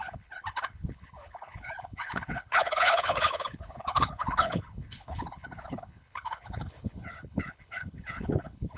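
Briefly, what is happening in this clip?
Turkeys gobbling.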